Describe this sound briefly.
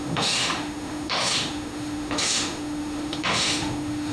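Bolt being tightened through a wooden rubbing strake into a boat hull.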